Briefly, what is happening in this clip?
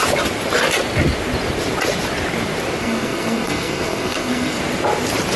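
White rhino calf mouthing and sucking on a safari vehicle's bumper: a scatter of soft clicks, smacks and short scrapes.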